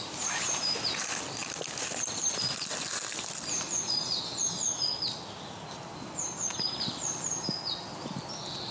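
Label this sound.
bumblebee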